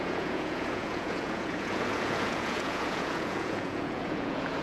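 A motor yacht underway at low speed: a steady rush of water and wind over a faint low engine hum.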